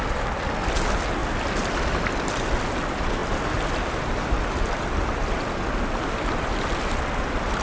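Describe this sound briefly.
Steady outdoor rush of wind and water: wind buffeting the microphone with a low rumble, over a constant hiss of moving water.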